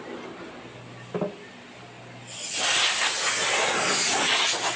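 A single knock, then about halfway through a loud, steady hiss of escaping air lasting a few seconds, over a low machine hum.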